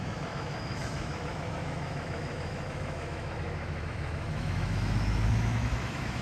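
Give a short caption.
Cummins ISX 435 hp inline-six diesel of a 2007 International Eagle 9400i grain truck running as the truck drives off, a steady low engine note.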